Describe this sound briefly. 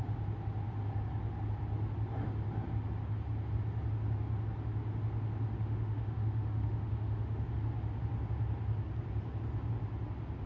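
Metro Gold Line light rail train running, heard from inside the passenger car.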